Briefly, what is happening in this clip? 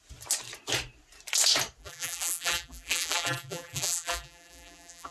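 Thick slime being kneaded, poked with fingertips and stretched by hand, giving an irregular run of sticky clicks, pops and crackles.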